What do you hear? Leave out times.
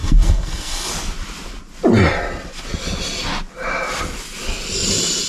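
A man breathing hard through his mouth.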